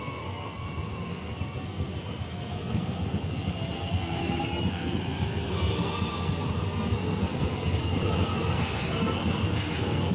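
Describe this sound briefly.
Z 50000 Francilien electric train pulling out: a steady rumble of wheels on rail under a whine from the electric traction motors that slides in pitch, with a few sharp clicks from the running gear.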